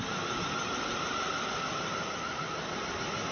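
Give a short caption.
South Western Railway electric multiple-unit train running past along the platform: a steady rushing noise of wheels on rail with a steady high tone above it.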